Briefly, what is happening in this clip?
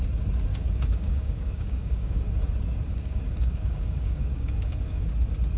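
Low, steady rumble inside the cabin of a taxiing Airbus A380-800, from its engines at low power and its wheels rolling on the taxiway.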